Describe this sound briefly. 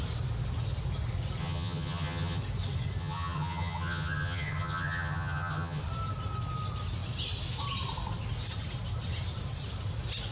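Outdoor ambience of steadily buzzing insects with scattered short chirping calls over a low rumble. A few sharper high chirps stand out.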